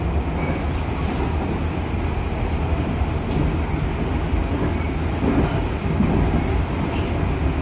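Cabin noise of a JR Central 211 series electric train car running along the line: a steady low rumble of wheels on rail, with a few louder knocks from the running gear a little past the middle.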